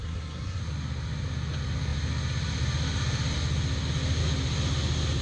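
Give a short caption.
Norfolk Southern diesel freight locomotive approaching along the track, its deep rumble growing steadily louder as it nears.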